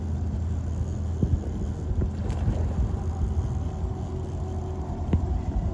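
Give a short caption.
Boat outboard motor idling steadily, a low even hum, with a few short light knocks scattered through.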